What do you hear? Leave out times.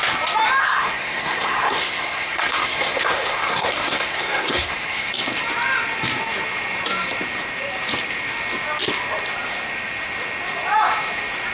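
Scattered clicks and knocks of someone moving about a cluttered, earthquake-damaged room, over a steady high-pitched drone.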